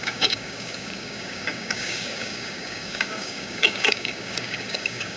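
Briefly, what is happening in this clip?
Plastic impeller and housing of a Kestrel pocket weather meter clicking and tapping as the impeller is handled and pressed into its seat by hand. The sharp clicks come at irregular moments.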